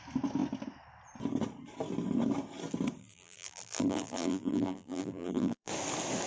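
Long metal ladle stirring and scraping chicken and spices in a large metal cooking pot: irregular scrapes and knocks. About five and a half seconds in this gives way to a steady hiss.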